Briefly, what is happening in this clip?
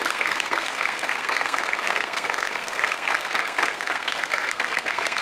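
A small audience applauding.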